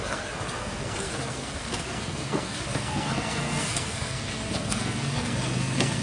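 A low, steady motor hum that grows louder in the second half, over an even outdoor hiss with a few faint clicks.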